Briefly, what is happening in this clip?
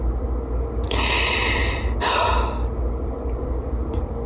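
A woman's breathing in grief.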